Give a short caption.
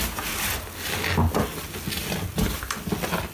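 Foam kitchen sponge soaked in dish-soap lather being pressed and squeezed by hand: wet squelching and crackling of foam.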